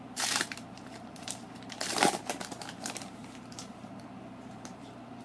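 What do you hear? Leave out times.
Foil Pokémon booster pack wrapper crinkling and being torn open.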